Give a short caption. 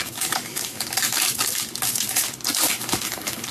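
Foil wrapper of a 2020 Prizm football hobby pack crinkling and tearing as it is ripped open by hand.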